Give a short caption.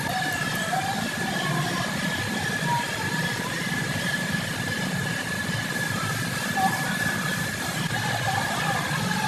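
Steady machine noise with a low rumble and a constant high-pitched whine, holding even without any distinct knock or event.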